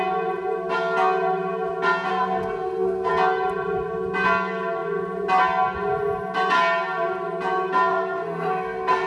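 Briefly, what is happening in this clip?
Church bells ringing.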